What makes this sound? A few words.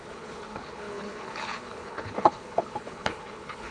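honeybees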